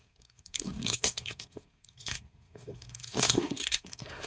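Clear plastic seal sticker being picked at and peeled off a cardboard box flap with a fingernail: a few short scratchy peeling and tearing sounds, the loudest about three and a half seconds in.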